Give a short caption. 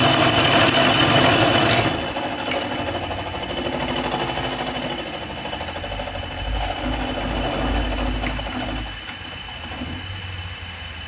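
Benchtop mini milling machine running, an end mill cutting a metal block held in the vise. A few clicks come first.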